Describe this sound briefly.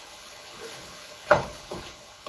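Metal slotted spoon stirring chopped vegetables in a stainless steel sauté pan, knocking and scraping against the pan in a run of clinks with a brief ring.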